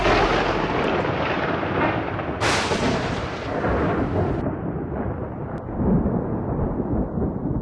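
A long, loud rumble of noise. A brighter, hissier surge comes about two and a half seconds in, then the rumble fades and stops shortly before the end.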